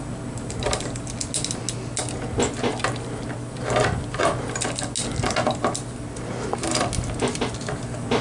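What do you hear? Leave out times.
Scattered small clicks and light knocks of hard plastic as a plastic action figure's arm and shoulder joints are moved and posed by hand.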